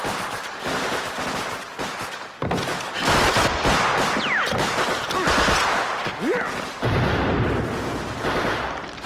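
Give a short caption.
Battle gunfire: rapid machine-gun bursts mixed with rifle shots, dense and nearly continuous.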